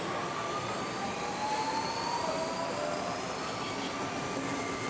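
Electric commuter train pulling out: a steady rumble of wheels on rail with thin whines that slowly rise in pitch as it gathers speed.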